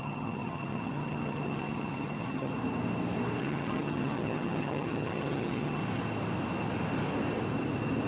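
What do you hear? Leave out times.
Steady outdoor background sound: a continuous thin high-pitched whine.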